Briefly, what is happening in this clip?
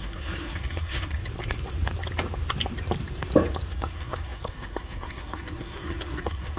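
A cat eating soft food from a plate close to the microphone: faint, irregular wet licking and chewing clicks, with a few sharper ticks.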